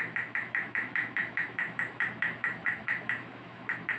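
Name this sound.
parakeet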